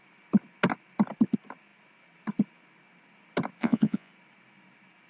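Typing on a computer keyboard: about a dozen keystrokes in three short runs, with a pause of a second or so between runs.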